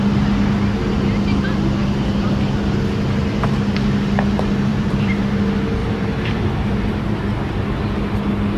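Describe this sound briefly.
A steady low motor hum holding one constant pitch, with faint distant voices now and then.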